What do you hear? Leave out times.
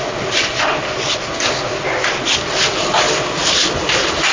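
Knocks, clicks and rustles of ingredients being handled at a stainless-steel mixer: a sack of flour emptied into the hopper.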